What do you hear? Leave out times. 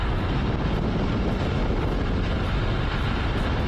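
Loud, steady wind rush on the microphone of a camera riding on a moving vehicle, mixed with the vehicle's running engine and road noise.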